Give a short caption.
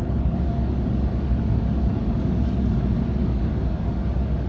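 Automatic car-wash machinery running over the car, heard from inside the cabin.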